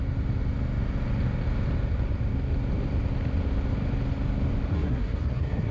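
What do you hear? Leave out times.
Honda Africa Twin motorcycle engine running steadily at cruising speed, with wind noise on the microphone.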